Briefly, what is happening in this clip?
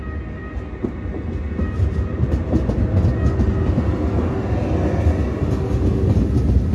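SNCF TGV InOui high-speed trainset passing slowly alongside the platform.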